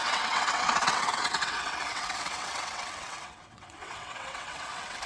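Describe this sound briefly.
Small electric motor of a remote-control toy car whirring, with its plastic wheels rattling over paving tiles.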